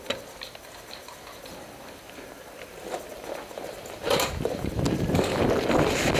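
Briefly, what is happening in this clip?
Scattered light clicks.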